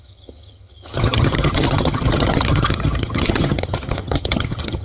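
Two doves fighting on the ground, their wings beating in a rapid, loud flurry of flapping that starts about a second in and lasts about four seconds.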